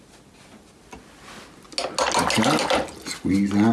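A paintbrush clinking and rattling against a hard pot or palette: a quick run of sharp clinks lasting about a second, about halfway through. A short voiced sound follows near the end.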